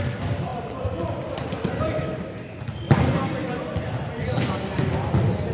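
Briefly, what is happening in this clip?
Volleyballs being struck and bounced during passing practice: irregular smacks of hands and forearms on leather balls and thuds of balls on the hard court floor, echoing in the large hall.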